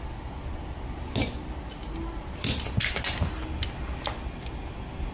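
A handful of sharp clicks and taps from a snap-off utility knife trimming a leather wallet's edge and being laid down on a plastic cutting mat, most of them bunched together about two and a half seconds in.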